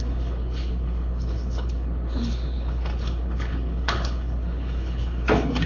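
Plastic yogurt cups being set down and slid on a refrigerator's wire shelf: a few light knocks and clicks, the loudest about five and a half seconds in, over a steady low hum.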